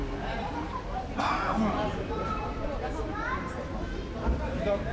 Ernst-Reuter-Platz, Monheim am Rhein, Deutschland - Monheim am Rhein - Ernst Reuter Platz - in front of Golden Hans
At the Ernst Reuter Platz in Monheim am Rhein in front of the location "Goldener Hans" - the sound of people talking while sitting in front of two turkish restaurants - cars passing by - in the distance child voices
soundmap nrw - topographic field recordings and social ambiences